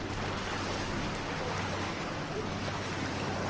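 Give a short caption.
Steady outdoor sea ambience: a wash of water and wind noise with a low, steady boat-engine hum underneath.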